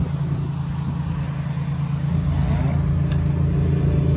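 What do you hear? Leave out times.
Steady mechanical drone of running roofing equipment, engine-like, with a pulsing low end.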